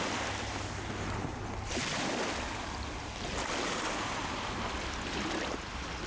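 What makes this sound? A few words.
waves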